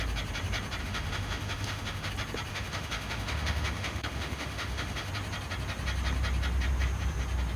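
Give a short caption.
A Shiba Inu panting fast and steadily with its tongue hanging out, the way a dog cools itself in the heat.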